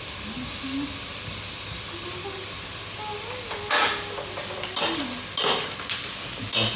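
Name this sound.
ladle and pot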